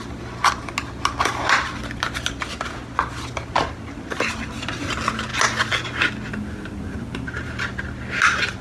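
Small paperboard perfume box being handled and opened by hand: scattered light scrapes and rubs with a few sharp clicks and snaps of the cardboard, the sharpest near the end.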